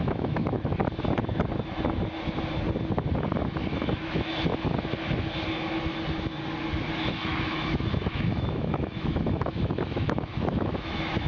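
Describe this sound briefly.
Boeing 787-8 jet engines running at taxi power as the airliner taxis toward the microphone, with a steady tone that comes and goes. Strong wind buffets the microphone throughout.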